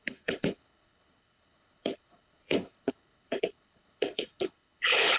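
Stylus tip tapping and clicking on a tablet's glass screen during handwriting: a string of irregular sharp taps, some in quick pairs, with a gap of about a second and a half in the middle.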